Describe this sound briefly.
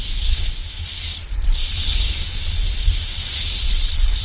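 Wind buffeting the microphone of a camera on a downhill mountain bike ridden fast down a dirt singletrack, a heavy rumble that swells and drops, with the tyres hissing over dirt and loose rock.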